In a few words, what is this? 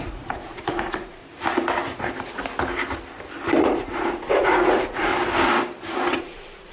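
ratchet wrench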